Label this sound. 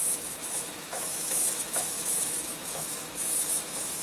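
hiss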